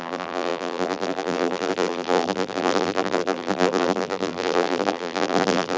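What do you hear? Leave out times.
Fireworks display: a dense, continuous crackle of many rapid, irregular pops and bangs.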